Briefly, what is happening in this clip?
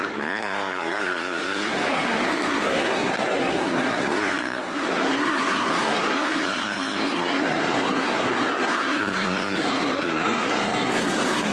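Several motocross bikes' engines revving hard as they race, the pitch rising and falling with the throttle.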